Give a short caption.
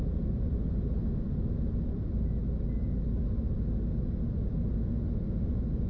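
Steady low rush of airflow and engine noise inside a Boeing 737 cockpit, unchanging throughout.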